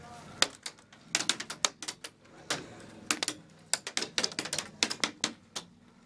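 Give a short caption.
Airsoft electric guns firing full-auto bursts, a fast clicking rattle. It comes in repeated volleys.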